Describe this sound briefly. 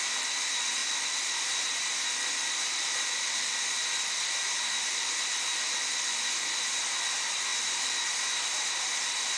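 Lego Technic crane model's electric motor and gear train running steadily with a high whine as the boom slowly raises.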